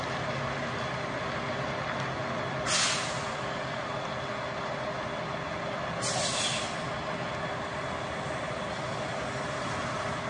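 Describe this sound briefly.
Tractor-trailer's diesel engine running steadily, broken by three short hisses of the air brakes.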